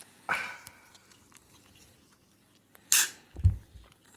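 A shaken drink just popped open: a short fizz about half a second in, then a brief hiss about three seconds in, followed by a couple of dull low knocks.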